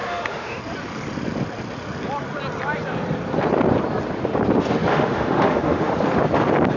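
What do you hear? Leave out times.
Porsche Cayman S engine revving up and down as the car accelerates and brakes through an autocross course.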